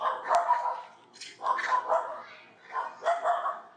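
Animal calls repeated in three bouts of about a second each, with a shorter call near the end. A single sharp click sounds just under half a second in.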